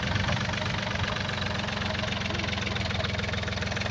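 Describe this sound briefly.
Small diesel tractor engine running steadily with an even, rapid low chugging while it pulls a plough.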